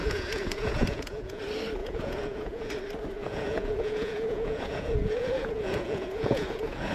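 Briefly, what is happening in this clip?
Mountain bike rolling along at speed: a steady hum that wavers slightly in pitch, over a rumbling rolling noise and scattered knocks from the trail.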